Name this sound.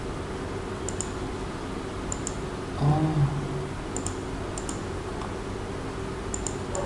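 computer mouse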